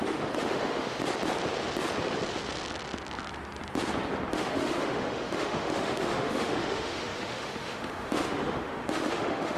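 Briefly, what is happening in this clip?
Fireworks display.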